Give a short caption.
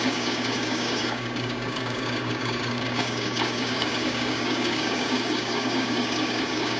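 WEN 4225 15-inch floor drill press running with a steady motor hum, its twist bit grinding through one inch of hot-rolled steel plate.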